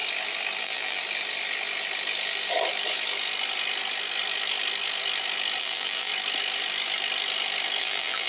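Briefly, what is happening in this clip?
Steady mechanical hum of running aquarium equipment.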